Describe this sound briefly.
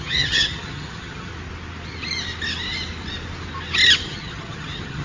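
Nanday parakeets calling.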